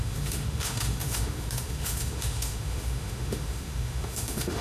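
Scattered light clicks and taps of fingers handling paper and clear scotch tape, pressing a photo down onto a planner page, over a low steady hum.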